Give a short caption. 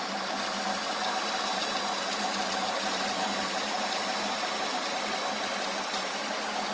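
Box-frame Prusa i3 3D printer printing at 85 mm/s: a steady mechanical hum and whine from its stepper motors moving the print head and bed, with the whir of the hotend's cooling fan and a few faint clicks.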